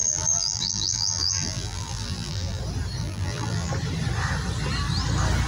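A small bird chirping: a quick run of about half a dozen high, falling chirps in the first second and a half, then one short rising note near the end, over a steady low outdoor rumble.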